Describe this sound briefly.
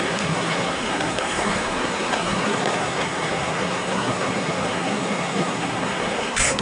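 Small rocky brook running steadily over stones.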